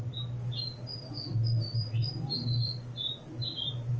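Small birds chirping in the background: a quick run of short, high chirps throughout, over a low hum.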